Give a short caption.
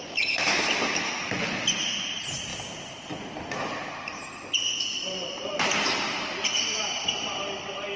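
Badminton rally: rackets striking the shuttlecock with sharp cracks, feet thudding on the court, and short high squeaks from shoes on the court floor, with a little hall echo after the hits.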